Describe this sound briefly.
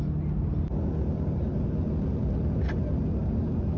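Intercity bus engine running with a steady low drone.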